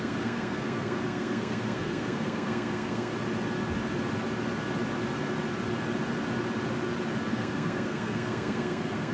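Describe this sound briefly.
Steady mechanical hum and whir: an even wash of noise with several constant tones in it, unchanging throughout.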